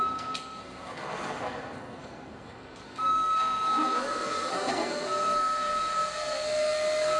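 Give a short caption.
Construction-site power-tool noise: a steady high whine that cuts in and out.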